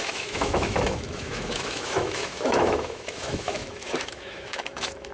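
Someone rummaging in a metal dumpster: irregular rustling of trash and scattered knocks against the bin, with a louder scrape or rustle nearly three seconds in.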